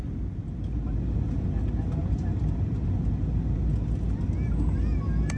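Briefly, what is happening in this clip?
Cabin noise inside an Airbus jet airliner in flight: the steady low rumble of engines and rushing air as the jet descends.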